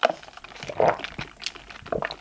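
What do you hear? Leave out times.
Close-miked chewing: wet, sticky mouth sounds with many small clicks and smacks, a few of them louder.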